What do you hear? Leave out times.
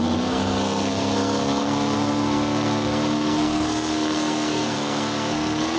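Pulling truck's engine running hard under load down the track.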